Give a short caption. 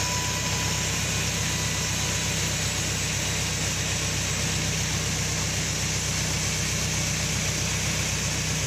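Vertical band sawmill running steadily, with its drive humming under the noise of the blade as it rips a large albasia log lengthwise.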